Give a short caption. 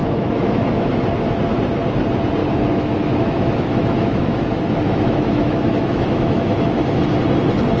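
Steady drone inside the cab of a Kenworth T680 semi truck cruising at highway speed: its Paccar MX-13 diesel engine running under light load, mixed with road and tyre noise.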